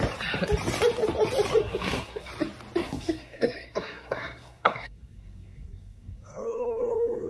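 Several sharp slaps and knocks with short voiced sounds among them, then, about six and a half seconds in, a domestic cat's single long meow held at a nearly steady pitch.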